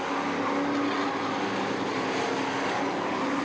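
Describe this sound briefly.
Engines of several short-track racing trucks running together as they circle the track, a steady engine note that holds its pitch.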